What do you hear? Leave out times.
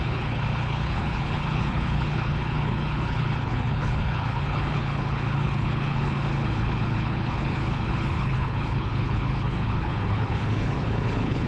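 Rusi 250 motorbike engine running at a steady pace while riding, under a steady rush of road noise.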